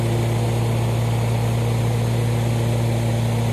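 Engine running steadily at a constant speed close by, a loud even hum with no change in pitch.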